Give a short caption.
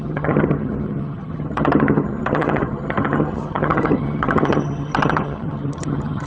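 Automatic gunfire.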